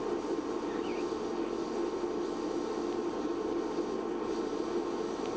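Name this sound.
welding arc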